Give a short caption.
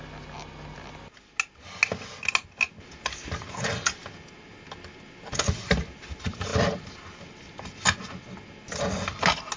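Irregular clicks, taps and light knocks as the metal tape-mechanism chassis and plastic casing parts of a disassembled miniDV camcorder are handled and set down.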